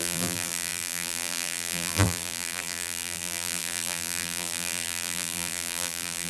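Pan-fried snapper fillets and a pan of Brussels sprouts with apples sizzling steadily on the stove. A utensil stirring the sprouts makes a few small clicks against the pan, with one sharp knock about two seconds in.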